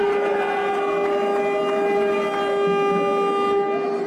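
A horn sounding one long, steady, loud note, with a few fainter steady tones alongside it.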